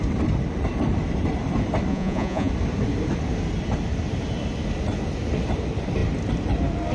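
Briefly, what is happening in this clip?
Passenger train coaches rolling past close by: a steady rumble with the wheels clattering over the rail joints in a running clickety-clack.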